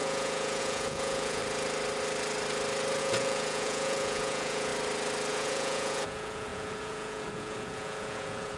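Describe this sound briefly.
An engine running steadily at idle, with a rough mechanical rattle.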